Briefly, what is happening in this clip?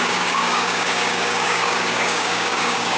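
Aquarium water circulating, a steady rush of running water with a few steady low tones of hum beneath it.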